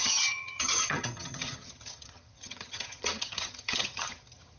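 A chef's knife slits a vacuum-seal plastic bag, with a sharp scrape and a brief ring of the blade in the first second, then a couple of knocks as the knife meets the wooden board. After that the stiff plastic crinkles and crackles irregularly as it is pulled back from a block of smoked cheese.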